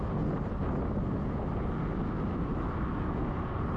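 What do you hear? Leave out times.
Wind buffeting the microphone, a steady loud rush of noise, as the e-bike carries it down a long hill at speed.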